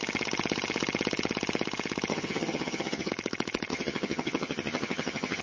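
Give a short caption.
Home-built Poppin vacuum (flame-licker) engine running fast, giving a rapid, even train of pops and valve clicks as the flame is sucked into the cylinder.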